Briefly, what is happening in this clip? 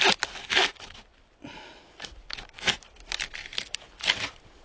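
Hand saw cutting through a wooden pole with fast, even back-and-forth strokes.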